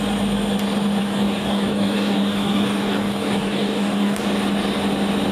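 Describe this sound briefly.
TIG welding on a steel frame rail: a steady electrical hum with a hiss and a few faint clicks.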